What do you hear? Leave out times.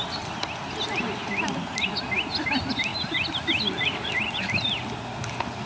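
Horse trotting on soft arena sand, its hoofbeats faint and muffled.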